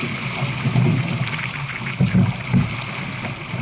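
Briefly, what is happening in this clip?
Water rushing along the hull of a J/24 sailboat running downwind at about seven knots, a steady hiss with frequent irregular low thumps.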